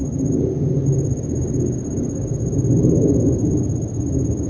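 Low, wavering rumble of a distant commercial jet airliner passing high overhead, with a steady high-pitched insect trill above it.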